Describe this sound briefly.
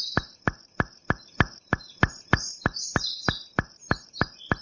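Small birds chirping and tweeting.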